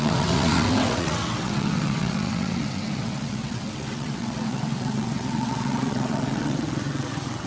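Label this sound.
vehicle engine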